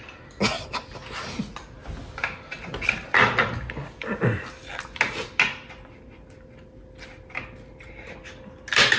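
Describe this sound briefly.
Game discs dropped one at a time into a giant Connect Four board, each landing with a sharp clack.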